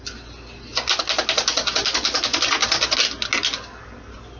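A deck of tarot cards being shuffled, a rapid run of card clicks at about a dozen a second lasting nearly three seconds, then a single card snap near the end.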